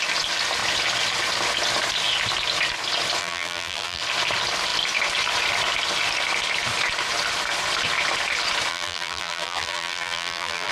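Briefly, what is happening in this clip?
Sweet potato wedges sizzling and crackling steadily in hot oil in a stainless steel pan while they are turned over with a fork and a wooden spatula.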